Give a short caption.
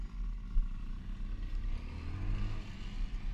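Dirt bike engine running under way on a trail.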